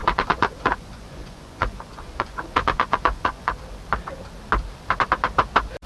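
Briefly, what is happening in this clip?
Knife slicing a peeled banana on a plastic cutting board.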